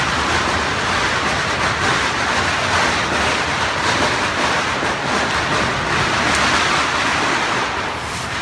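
Firecrackers going off in a dense, continuous crackle.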